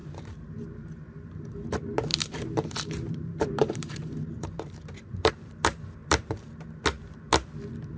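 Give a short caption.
Slime being stretched, folded and squished by hand, giving irregular small sharp clicks and pops from trapped air.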